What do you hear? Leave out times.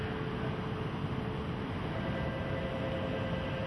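E4 series double-decker Shinkansen pulling out of the platform: a steady rumble of the train rolling.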